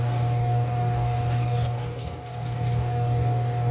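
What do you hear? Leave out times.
A steady low motor hum with a fainter steady whine above it, and a few light clicks.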